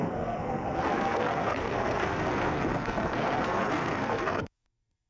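Location sound of a crowded wooden boat at a river's edge: water sloshing and splashing, with scattered knocks and faint indistinct voices. It cuts off abruptly a little over four and a half seconds in.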